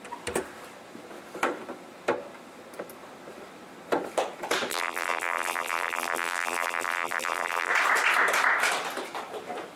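Audience applauding for about five seconds: a few scattered claps build quickly into steady applause that fades out near the end. A few sharp clicks come before it.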